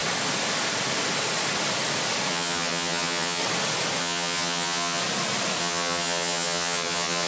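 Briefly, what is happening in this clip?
Steady rush of water pouring through the open sluice gates and over the spillway of a small stone dam into foaming whitewater.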